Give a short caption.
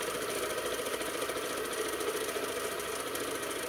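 Small bench lathe running steadily while its cutting tool turns a steel bar: a continuous mechanical whir of motor and gears with the cut, holding an even level throughout.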